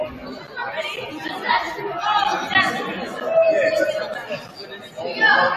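Indistinct chatter of several voices in a large school gymnasium, with one short thump right at the start.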